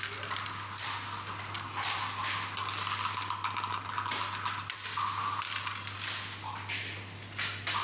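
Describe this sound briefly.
Backgammon checkers being picked up and set down on a wooden board: quick, irregular clicks and clacks throughout.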